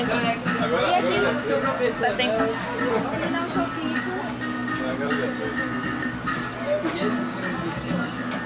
Cachoeira, BA, Brasil - Quinta do Preto Velho
Audio da rua 25 de junho, rua cheia de bares, gravado durante uma pequena caminhada pela mesma. No momento da gravação estava rolando música ao vivo em um dos bares. Captado para a disciplina de Sonorização ministrada por Marina Mapurunga na UFRB.
Audio captado utilizando um Tascam DR-100
Bahia, Brazil, 27 March 2014